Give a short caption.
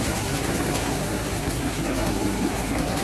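Combine harvester fitted with a corn header, its engine and machinery running steadily and loudly without change.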